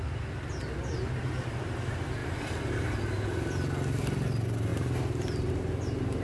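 Motorbike engine running close by over street traffic noise, swelling to its loudest about four and a half seconds in. Short high chirps repeat now and then above it.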